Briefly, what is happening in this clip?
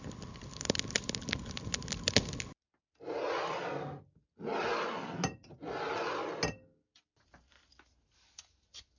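Food-prep sounds.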